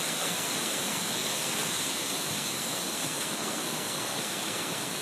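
Steady, even outdoor background hiss with no distinct sounds standing out.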